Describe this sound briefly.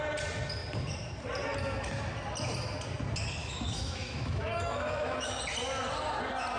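Basketball dribbled on a hardwood gym floor, with spectators' voices and shouts echoing in a large hall.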